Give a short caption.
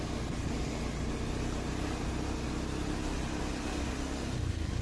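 Motorcycle engine running steadily while riding along a rough dirt track.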